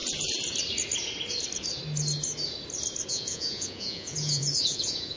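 European robin nestlings giving rapid, high-pitched begging chirps from the nest, with a soft low hum three times, about two seconds apart.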